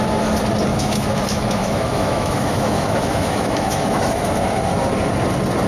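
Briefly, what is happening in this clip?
Keihan electric train heard from inside the front car, running steadily: continuous wheel-and-rail noise over a low motor hum.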